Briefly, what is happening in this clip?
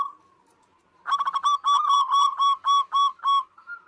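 Zebra dove (perkutut) cooing: about eight phrases of rapid, trilled coo notes at a steady pitch, separated by short pauses.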